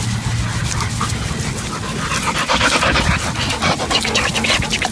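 A dog panting in quick, rhythmic breaths close to the microphone, getting louder about halfway through.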